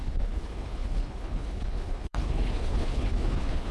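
Ocean surf: a steady wash of breaking waves with heavy wind rumble on the microphone. The sound cuts out completely for an instant about halfway through.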